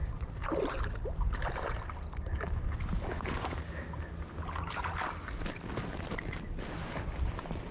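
A hooked rainbow trout splashing and thrashing at the surface as it is brought to the bank and scooped into a landing net, with irregular water sloshing and short knocks and rustles.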